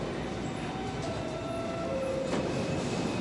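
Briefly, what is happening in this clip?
R68A subway train starting to pull out of the station: short wheel squeals over a low rumble.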